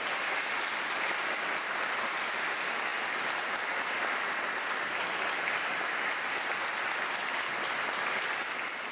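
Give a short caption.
Concert audience applauding.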